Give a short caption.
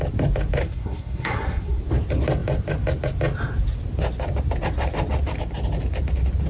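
Fine-tip ink pen scratching faintly on watercolor paper in quick, short scribbling strokes.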